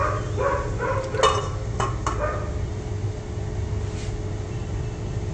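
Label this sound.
dog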